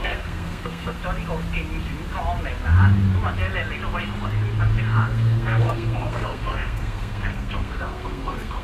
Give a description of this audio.
sounding advertisment radio at a chinese supermarket in china town, soundmap international, social ambiences/ listen to the people - in & outdoor nearfield recordings